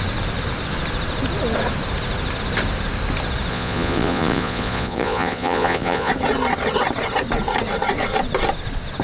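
Rapid scraping and clinking of a utensil worked around inside a small stainless steel bowl, starting about five seconds in and lasting about three and a half seconds. Insects trill steadily underneath.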